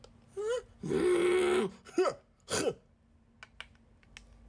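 A person's voice making gruff, wordless vocal noises: a short rising cry, a rough sound held for about a second, then two quick sliding cries. Faint clicks of small plastic toys being handled follow.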